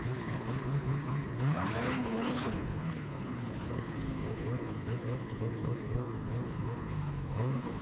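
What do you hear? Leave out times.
Ski-Doo Freeride snowmobile's two-stroke engine running under way.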